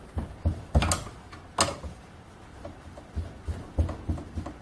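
Ring spanner on a screw-together KLG spark plug held in a bench vise, bumped sharply by hand to jar the tight thread loose. Two sharp metallic knocks about a second and one and a half seconds in, with lighter clicks and taps of the spanner after them.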